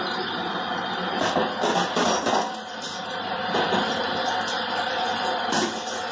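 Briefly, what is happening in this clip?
Stock and pan juices boiling hard in a stainless steel saucepan to reduce for gravy.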